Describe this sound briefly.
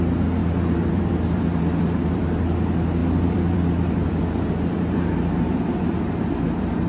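Steady low hum of a Sanyo Electric Railway train standing at the platform, its onboard equipment running without a break.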